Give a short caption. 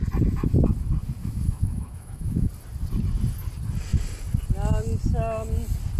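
A German Shepherd-type dog panting while it walks on the lead, over a loud, uneven low rumble.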